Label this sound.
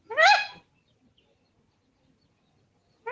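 parakeet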